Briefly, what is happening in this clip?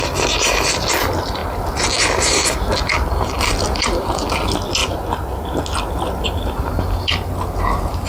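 A person eating vermicelli noodles close to a clip-on microphone: chewing with frequent small wet clicks and smacks of the mouth at an uneven pace.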